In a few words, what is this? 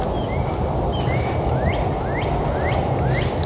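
bird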